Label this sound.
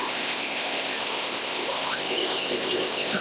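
stream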